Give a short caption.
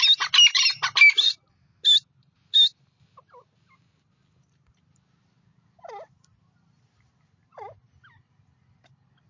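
Grey francolin calling.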